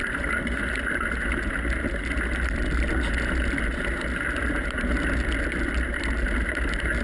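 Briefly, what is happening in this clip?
Titus El Guapo mountain bike descending a gravel road fast, heard from a GoPro mounted on its handlebar: a steady rumble and hiss of the tyres on loose gravel, with constant small clattering knocks from the bike and mount over the bumps.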